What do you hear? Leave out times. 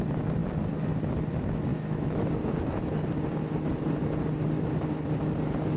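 Motorboat engine running steadily as the boat moves along, with wind buffeting the microphone.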